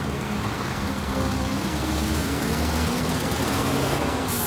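Vehicle engine running in slow stop-and-go traffic: a steady low rumble whose pitch rises and falls, with a short hiss near the end.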